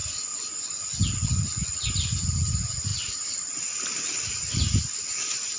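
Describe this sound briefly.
Insects in the surrounding forest keep up a steady high-pitched drone throughout, with a few faint chirps.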